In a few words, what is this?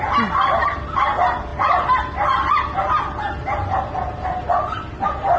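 dog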